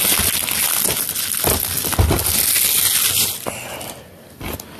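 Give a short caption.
Plastic shrink-wrap being torn off a DVD case and crumpled: a long run of crinkling and crackling.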